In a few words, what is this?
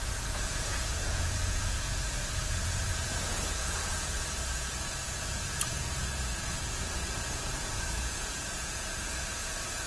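rumble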